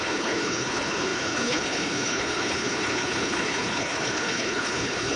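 NOVA NV-899 hand-held hair dryer running steadily, its fan blowing hot air in an even rush.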